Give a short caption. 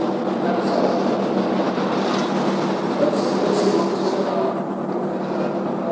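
Steady hum of a train standing at a station, with faint indistinct voices in the background.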